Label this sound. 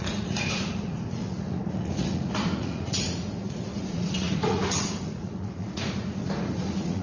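cable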